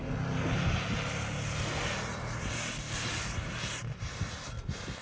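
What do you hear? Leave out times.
4x4 SUV engine revving hard as it ploughs through deep snow past the microphone and pulls away, its sound fading as it goes.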